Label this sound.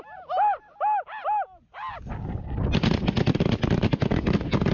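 shotgun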